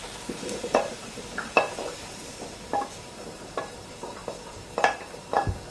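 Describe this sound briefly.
Wooden spatula scraping and knocking against a stainless steel sauté pan as cooked peas, broad beans and courgette are pushed out into a ceramic bowl: a dozen or so irregular knocks, several with a short metallic ring, over a faint sizzle.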